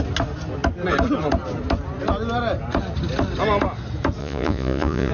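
Heavy fish-cutting knife chopping fish into chunks on a wooden log block: a steady run of sharp chops, about three a second.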